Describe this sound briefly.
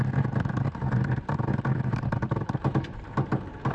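Sailboat winch hauling in the spinnaker halyard under load to hoist the inflatable dinghy aboard.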